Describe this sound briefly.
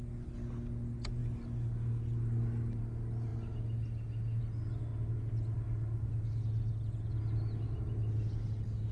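A steady low rumble with faint high chirps now and then.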